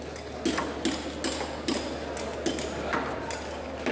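Sharp knocks of heavy knives chopping through fish onto cutting boards, two or three a second, over a steady low hum.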